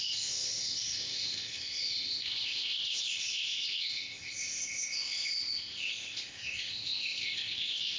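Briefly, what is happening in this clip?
Woodland dawn chorus: many songbirds singing at once, with rapid trills and warbling phrases overlapping continuously.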